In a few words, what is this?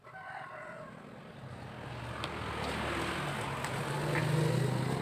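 rooster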